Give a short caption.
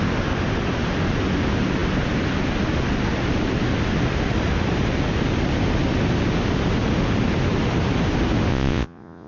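Steady rush of wind and road noise from a vehicle moving at speed.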